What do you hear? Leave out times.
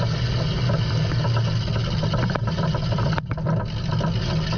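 Loud engine running steadily.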